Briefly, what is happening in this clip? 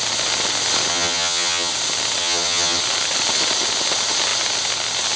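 World Class Golden Flower ground fountain firework burning.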